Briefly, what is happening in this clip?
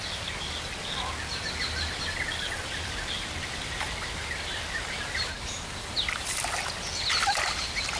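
Small birds chirping repeatedly over a steady outdoor hiss, with water and mud sloshing and splashing as a person wades through a shallow muddy ditch and prods the water with a stick.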